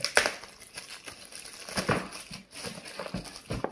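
Bubble wrap crinkling and crackling in irregular bursts as it is handled and pulled at around a boxed camera.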